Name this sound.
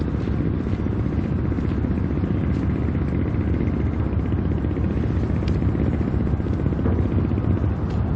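engine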